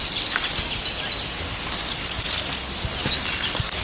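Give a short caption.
Scissors snipping and rustling through a bulb's soil-caked root clump as the roots are trimmed: scattered light clicks over faint steady background noise.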